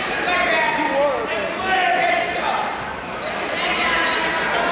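Indistinct chatter of spectators in a large gymnasium hall, several voices talking over one another.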